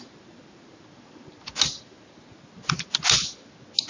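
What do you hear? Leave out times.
Computer mouse clicking: about a dozen and a half sharp, single clicks at irregular intervals, a few in quick pairs.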